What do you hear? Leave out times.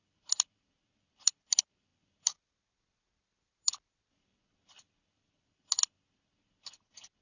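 Computer mouse clicks at irregular intervals, mostly single with a few quick pairs like double-clicks, each short and sharp with silence between.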